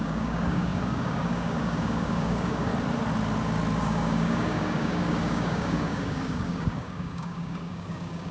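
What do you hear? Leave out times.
JCB backhoe loader's diesel engine working under load, its revs rising and falling again several times. A few sharp knocks come over it.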